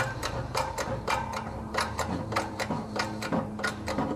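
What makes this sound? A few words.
metal parts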